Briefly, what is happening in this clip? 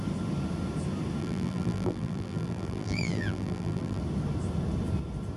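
Steady cabin noise of a Boeing 777-200 airliner descending, heard from a window seat over the wing: the low rumble of its GE90 engine and the rush of air past the fuselage, with a faint steady whine.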